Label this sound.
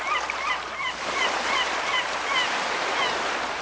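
seagull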